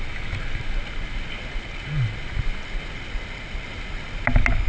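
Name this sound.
mountain bike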